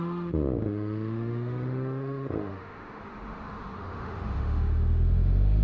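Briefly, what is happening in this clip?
VW Golf VI GTI's 2.0 TSI turbocharged four-cylinder with the stock exhaust, accelerating hard several times.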